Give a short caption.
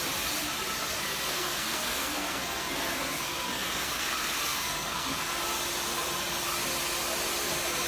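Handheld hair dryer running steadily, blowing air through the hair during a blow-out.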